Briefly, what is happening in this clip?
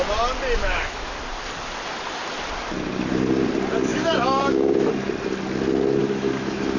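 Rushing river water through rapids, with wind gusting on the microphone.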